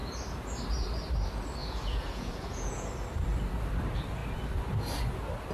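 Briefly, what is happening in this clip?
Small birds chirping faintly over a low rumble.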